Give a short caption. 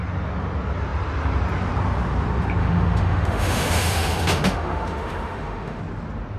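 Outdoor traffic hum swelling as a balcony sliding door opens.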